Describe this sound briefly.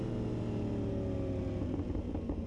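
Sport-bike engine running under way.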